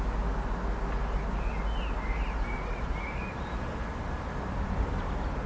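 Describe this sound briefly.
Steady low background rumble of a railway platform.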